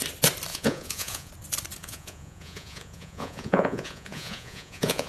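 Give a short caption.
Clear plastic dome lid on a paper bowl crackling and clicking as hands work it off.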